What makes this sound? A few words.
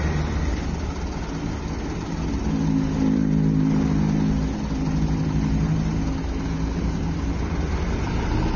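truck engine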